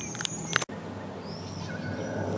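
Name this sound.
airliner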